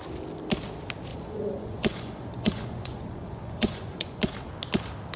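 Empire Axe 2.0 paintball marker firing single shots: about eight sharp pops, spaced roughly half a second to a second apart, with a few fainter ticks between them.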